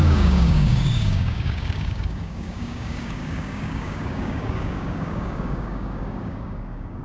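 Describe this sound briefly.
Stand-on commercial mower's engine running at steady speed with the blades cutting tall, dry grass.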